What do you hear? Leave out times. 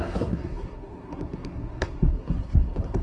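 Scattered clanks, knocks and low thumps of metal tools on a wooden workbench as a pipe wrench is levered against a stuck threaded part in a differential case, which does not break free.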